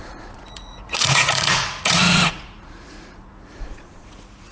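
Hand tool working the last nut and bolt on the bell housing of an MGB engine and gearbox, metal on metal: two short loud bursts of mechanical clatter a little over a second in.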